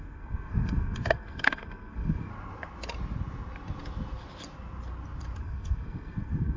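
Small metallic clicks and scrapes of a steel feeler gauge and screwdriver working in the breaker points of a Chrysler outboard, as the points gap is being adjusted. The clicks are irregular, with the sharpest two about a second in.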